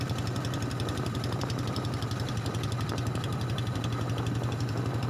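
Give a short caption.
Royal Enfield Bullet's single-cylinder four-stroke engine running steadily at low rpm, with its typical 'dug dug' thump.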